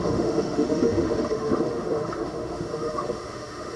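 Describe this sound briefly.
Scuba diver's exhaled air bubbling and gurgling underwater as he clears water from his refitted mask by breathing out.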